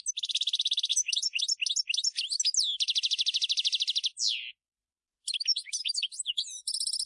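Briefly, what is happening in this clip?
European goldfinch singing: long phrases of fast trills, twitters and buzzy rattling notes, with several short pauses between phrases.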